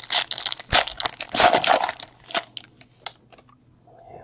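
Foil wrapper of a trading card pack crinkling and tearing as the pack is opened, loudest in the first two seconds, followed by a few light clicks as the cards are handled.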